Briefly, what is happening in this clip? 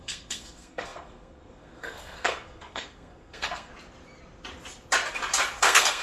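Clicks, knocks and light clatter of a roll-up banner stand's aluminium parts being handled as it is packed away: the pole taken out and the base folded.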